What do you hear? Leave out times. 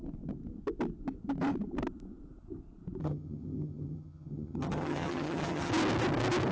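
Muffled underwater sound beside a boat's hull: a low rumble of water with scattered sharp clicks.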